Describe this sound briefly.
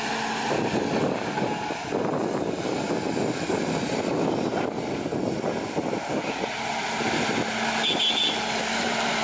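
Volvo crawler excavator's diesel engine running under load with its hydraulics working as it slews and digs soil. The engine note steps up and down again and again as the boom and bucket move, with occasional knocks.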